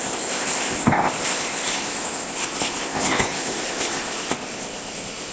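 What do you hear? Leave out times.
Steady workshop background noise, a broad hiss of machinery and ventilation, with a few light knocks as bent sheet-steel parts are handled on a wooden bench.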